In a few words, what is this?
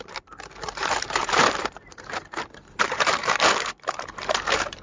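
plastic bag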